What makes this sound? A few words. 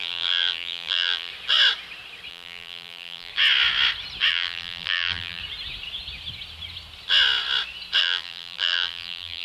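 crow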